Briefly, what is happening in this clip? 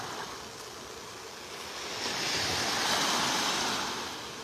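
Small waves of the Gulf of Mexico washing onto the beach.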